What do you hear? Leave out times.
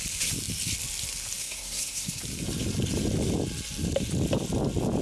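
Raw bacon pieces sizzling in a hot cast iron Dutch oven as a steady hiss.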